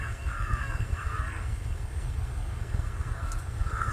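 A crow cawing: three quick harsh caws, then after a pause another run of two or three caws near the end.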